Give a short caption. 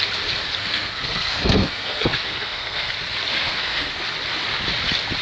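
Steady rushing of wind and sea surf against a breakwater.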